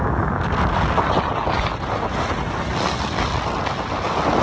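Strong wind buffeting the phone's microphone: a loud, uneven rushing noise, heaviest in the low end.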